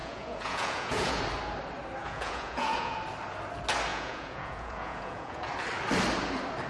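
Inline hockey play: about half a dozen sharp knocks of sticks and puck, each echoing around a large hall, over the voices of players and spectators.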